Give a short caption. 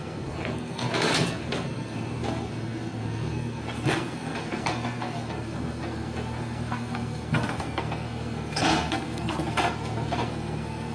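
JCB backhoe loader's diesel engine running steadily under load as its rear bucket digs a trench, with occasional short knocks and scrapes from the bucket in the soil and stones.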